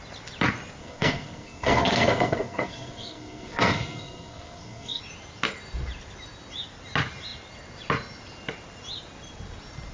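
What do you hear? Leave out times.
Basketball bouncing on a concrete driveway.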